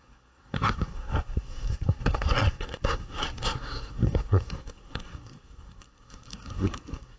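Stiff rubber rain jacket crinkling and rubbing against the camera as it is handled: a dense run of crackles and rustles that starts about half a second in and tails off toward the end.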